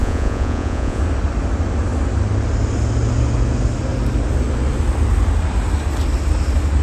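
Steady low rumble of road traffic, with a few light clicks near the end.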